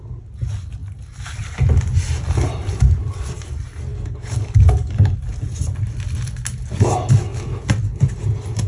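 Light scraping, rustling and clicking of a gloved hand twisting a plastic toilet repair flange in the drain opening, with a few dull knocks, the loudest about five seconds in.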